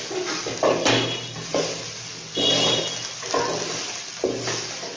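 A wooden spatula stirring and scraping okra frying in an aluminium pot, a stroke about once a second, over the steady sizzle of the oil.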